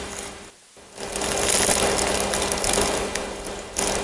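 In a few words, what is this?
footsteps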